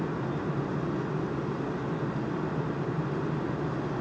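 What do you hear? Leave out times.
Steady, loud rumble of engines and rushing air heard inside an aircraft cabin in flight.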